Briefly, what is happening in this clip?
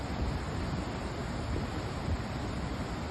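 Large waterfall's steady, loud rushing of falling water, with a couple of brief gusts of wind on the microphone.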